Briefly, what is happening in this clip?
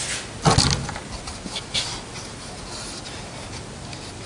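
Handling noise.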